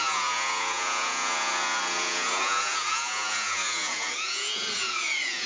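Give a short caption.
Angle grinder cutting into a fibreglass moulding, its motor pitch dipping and recovering as the disc bites.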